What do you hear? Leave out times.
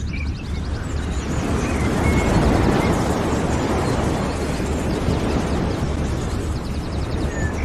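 Background nature ambience.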